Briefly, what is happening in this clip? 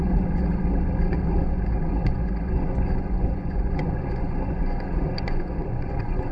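Handbike rolling along a paved street, heard through the bike-mounted camera: a steady rumble of tyres and wind with scattered light clicks and rattles.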